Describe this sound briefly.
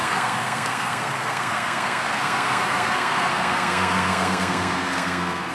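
Steady vehicle and road noise.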